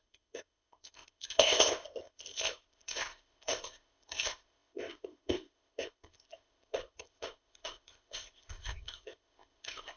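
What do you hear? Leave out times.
Pani puri (golgappe) being eaten whole.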